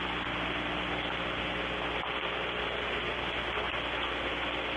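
Soft rain falling: a steady hiss with scattered single drop ticks, the sharpest about two seconds in.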